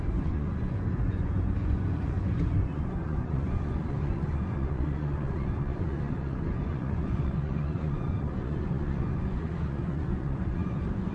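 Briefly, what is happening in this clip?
Steady road rumble and wind noise inside a moving car.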